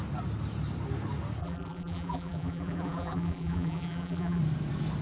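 Outdoor yard ambience: a steady low hum with short bird calls now and then.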